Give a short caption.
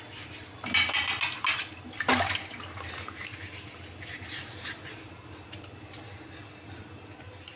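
Hands swishing and rubbing peeled raw plantains in water in a steel bowl.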